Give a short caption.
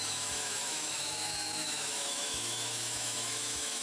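Syma X8G quadcopter's motors and propellers spinning at speed: a loud, steady whir with a whine that slowly wavers up and down in pitch.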